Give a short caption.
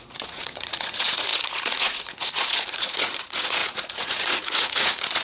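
Clear plastic shrink wrap being peeled off and crumpled.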